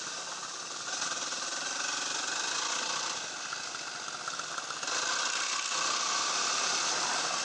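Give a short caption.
Dirt bike engine running while riding along a bumpy dirt track.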